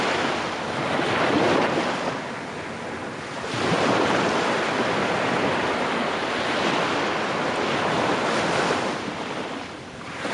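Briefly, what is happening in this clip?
Small waves breaking and washing up a sandy beach.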